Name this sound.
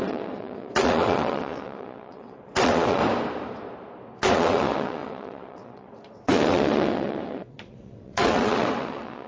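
pistol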